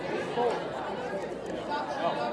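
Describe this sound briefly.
Background chatter of many overlapping voices in a large room.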